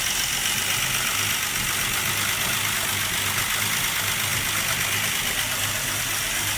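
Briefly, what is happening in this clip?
Armstrong Siddeley Sapphire 346 straight-six engine idling steadily and evenly, freshly filled with coolant so it can keep running.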